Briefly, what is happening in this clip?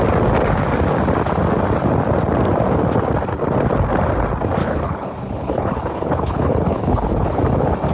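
TVS Apache RTR 310's 312 cc single-cylinder engine, heard on board while riding.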